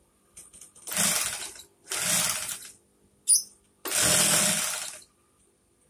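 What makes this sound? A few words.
sewing machine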